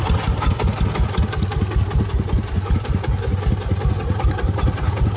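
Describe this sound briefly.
Single-cylinder diesel engine of a three-wheeled công nông farm truck chugging under load as it hauls a bed of sand over soft, muddy ground. Its rapid, even beat swells and eases a couple of times.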